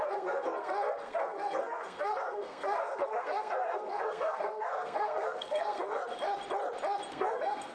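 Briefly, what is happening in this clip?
Several hounds baying nonstop at a treed bobcat, their overlapping calls running together without a break: the tree bark that tells the hunter the cat is treed.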